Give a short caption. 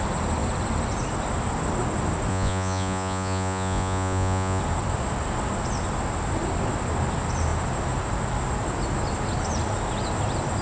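Steady high-pitched trill of insects.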